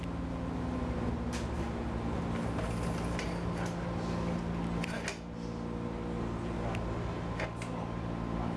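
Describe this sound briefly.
JR 205 series 1000-subseries electric train running, heard inside the passenger car: a steady low hum and rumble, with a few sharp clicks from the wheels on the track.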